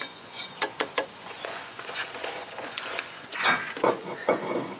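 Handling noises as a bare cast-iron small-block Chevy cylinder head is lifted and held over the engine block: scattered light clicks, knocks and rustling, the two loudest knocks about three and a half and four seconds in.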